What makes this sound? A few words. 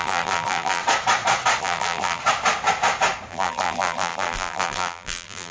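hammer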